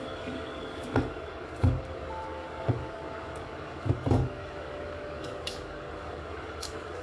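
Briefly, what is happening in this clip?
A tape-wrapped cardboard parcel being set down and handled on a wooden tabletop: several sharp knocks and taps.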